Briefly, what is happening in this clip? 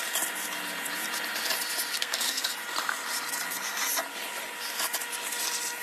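Vacuum cleaner running steadily with a motor whine, its hose sucking debris out of the bottom of an air-conditioner condenser cabinet.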